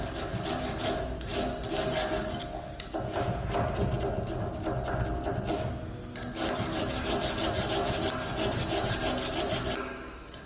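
Hand file rasping back and forth over a soft pot-metal (zinc-alloy) part clamped in a bench vise, in a steady run of strokes. The filing breaks off briefly about five and a half seconds in, picks up again, and ends in a few shorter strokes.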